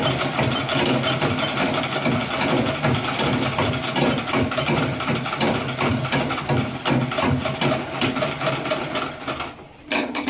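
Foot-treadle zigzag sewing machine running steadily with a fast, even clatter as it zigzag-stitches the edge of a silk saree. It stops near the end.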